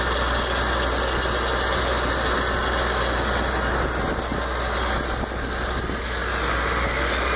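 Engine of a water pump running steadily at constant speed, a low even drone, as it pumps water into a tanker truck.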